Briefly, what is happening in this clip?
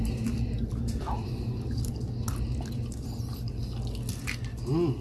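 A person chewing and biting a mouthful of cooked okra and curry, with scattered sharp clicks of a metal fork against a plate, over a steady low hum.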